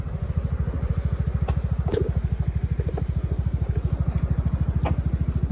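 Motorcycle engine running at low revs with a steady, rapid, even pulse, with a few light clicks and knocks.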